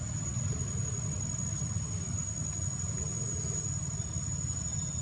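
Steady, high-pitched insect chorus, one unbroken shrill tone, over a steady low rumbling noise.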